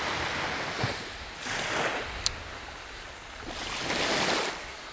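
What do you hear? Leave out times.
Small waves washing up on a sandy shore, coming in several surges of wash.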